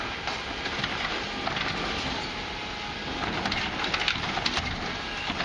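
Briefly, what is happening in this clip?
Rear-loader garbage truck (MAN TGS 26.320 with Faun Variopress body) at work: its diesel engine runs while a large wheeled bin is rolled up and tipped by the hydraulic lifter.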